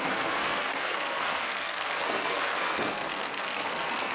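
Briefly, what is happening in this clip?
Firecrackers and fireworks going off continuously in many places at once: a dense, unbroken crackle of pops and bangs.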